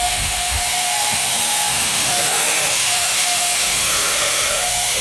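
Electric sheep-shearing machines running: overhead hanging motors driving handpieces whose cutters buzz through the fleece, with a steady whine. A sheep bleats about two seconds in.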